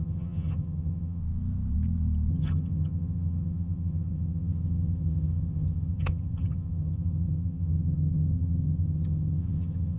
Sollefteå, Sverige - Throwing some stones in the river
On the World Listening Day of 2012 - 18th july 2012. From a soundwalk in Sollefteå, Sweden. Throwing some stones and sand in the river Ångermanland. Car passing by on the riverside road in Sollefteå. WLD